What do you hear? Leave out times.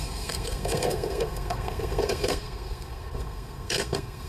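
Handling noises from a Pokémon card tin and foil booster packs: a few sharp clicks and taps.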